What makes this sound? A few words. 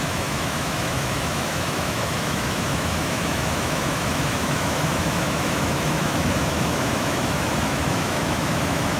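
waterfall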